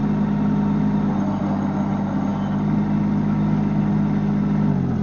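Kubota B2441 compact tractor's three-cylinder diesel engine running steadily at high revs while the 4WD tractor struggles, stuck in deep mud. Near the end the revs drop.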